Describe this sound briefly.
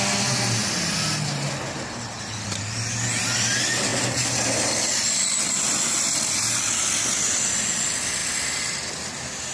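Traxxas E-Revo RC truck's brushed electric motor and geartrain whining as it accelerates, with tyre hiss on asphalt.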